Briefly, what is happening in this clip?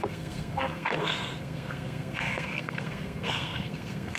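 Small wooden boat being paddled along a still canal: water splashing and dripping from the paddle, with scattered sharp knocks of the wooden paddle against the boat, over a steady low hum.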